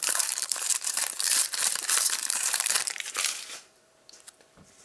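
Foil trading-card pack wrapper crinkling loudly as it is torn open and pulled apart by hand, stopping a little before three and a half seconds in.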